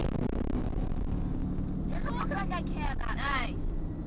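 Loud rumbling road and engine noise inside a moving car, with a steady engine hum underneath. About halfway through, a voice joins in, its words unclear.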